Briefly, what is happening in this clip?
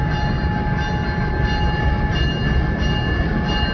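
1955 ALCO FPA-4 and 1946 ALCO S1 diesel locomotives idling while warming up.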